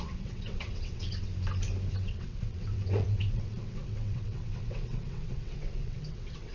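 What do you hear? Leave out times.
Water sloshing, splashing and dripping in a plastic tub as a plastic gold pan of paydirt is swirled, shaken and tipped under the water, washing the lighter material out of the pan. The splashes come irregularly throughout.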